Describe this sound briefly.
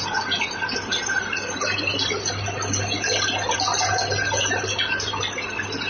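Aquarium water faintly trickling and dripping over a low steady hum.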